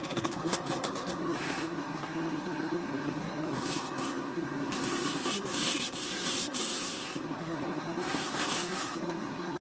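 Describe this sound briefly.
Sandpaper pressed by hand against a wooden workpiece spinning on a lathe: a rasping hiss that swells and fades in strokes over the lathe's steady running hum.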